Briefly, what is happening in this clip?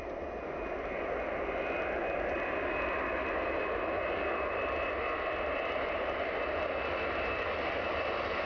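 Airbus A300-600R's two turbofan engines at takeoff power.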